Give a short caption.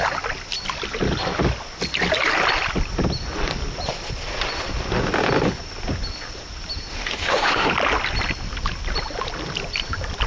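Kayak paddle strokes in river water.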